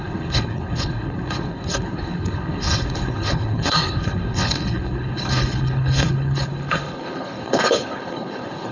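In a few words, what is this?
knife peeling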